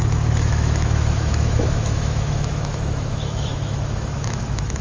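Steady rumble of wind on the microphone and tyre noise from a bicycle riding on asphalt, with a few faint clicks near the end.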